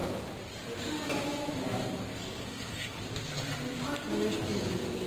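Indistinct voices of people talking in the background, over a steady hum of room noise.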